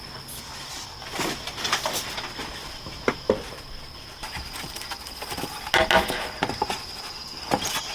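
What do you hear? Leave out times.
Irregular knocks and clicks of wood or bamboo being handled and struck while building.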